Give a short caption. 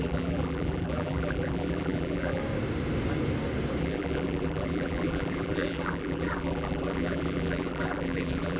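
Inside a NABI 40-foot transit bus under way: its engine running with road rumble, the engine note rising and falling as the bus drives.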